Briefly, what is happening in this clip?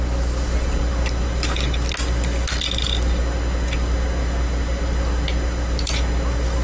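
Scattered small clicks and taps of fingers handling a small brushed drone motor's metal parts, about six in all.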